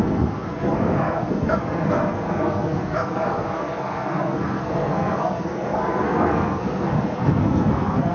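A German Shepherd barks several times over a steady low rumble of wind on the microphone.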